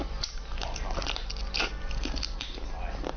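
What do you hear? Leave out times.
Close-up biting and chewing of crispy battered fried chicken: a quick, irregular series of sharp crunches.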